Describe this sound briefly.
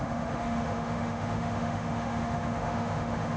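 Farm tractor's diesel engine running steadily with a New Holland 688 round baler hitched, while the baler's tailgate is raised and lowered on the tractor's hydraulics.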